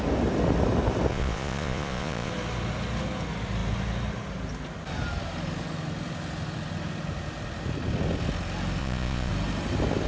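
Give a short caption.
Diesel farm tractor engines running steadily as they work the field, a low engine drone throughout.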